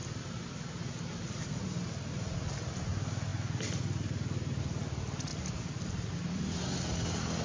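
Steady low hum of a running engine, slowly growing louder, with one sharp click a little before the middle.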